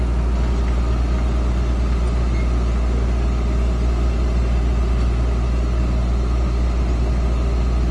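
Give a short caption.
Heavy diesel engine running steadily at idle, a deep even drone with no change in pitch.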